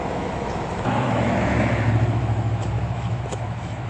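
Traffic on a highway overpass: a steady rush of tyres and engines, with one vehicle growing louder about a second in and passing over, its low drone lingering.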